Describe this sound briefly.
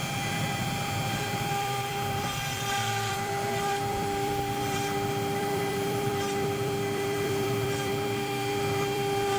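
CNC router spindle running at speed with a steady whine of several tones while its bit engraves letters into a wooden board, over a rasping cutting noise and a low rumble.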